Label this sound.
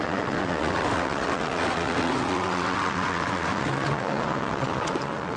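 car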